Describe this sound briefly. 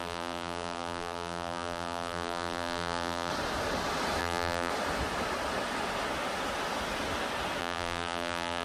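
Sea surf on the shore, a steady even rush of waves with slight slow swells in loudness.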